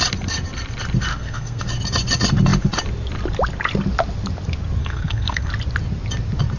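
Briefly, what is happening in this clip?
Irregular rubbing and scraping sounds mixed with small splashes of liquid.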